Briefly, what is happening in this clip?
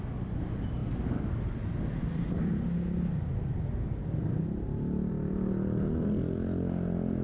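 Street traffic with a motor vehicle engine running close by.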